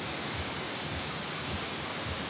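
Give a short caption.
Steady rush of fast-flowing water.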